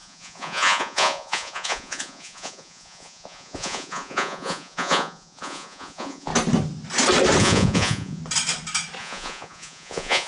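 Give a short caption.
Irregular knocks, clatter and scraping of galvanized sheet-metal duct panels and tools being handled and set down.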